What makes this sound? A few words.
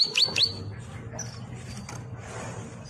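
prinia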